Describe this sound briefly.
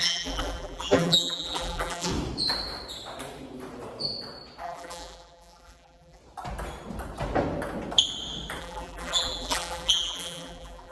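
Table tennis ball being hit back and forth in two rallies: sharp clicks of the celluloid/plastic ball off rubber-faced bats and the table, each with a short high ring, echoing in a large hall.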